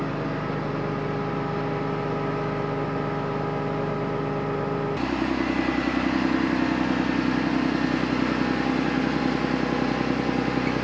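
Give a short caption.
Tractor's diesel engine idling steadily.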